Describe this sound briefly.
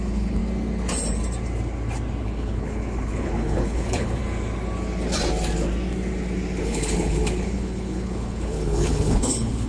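Tow truck engine running steadily with a low drone while it pulls the car back over the concrete barrier.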